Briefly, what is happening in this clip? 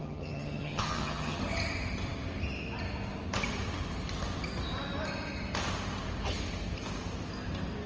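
Badminton rackets striking a shuttlecock in a doubles rally.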